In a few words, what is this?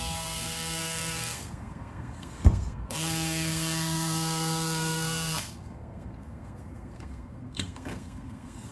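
electric motor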